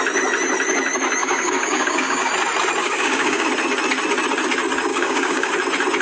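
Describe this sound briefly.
Arctic front-loading washing machine running with a loud, steady, fast mechanical clatter: the noise of a faulty machine.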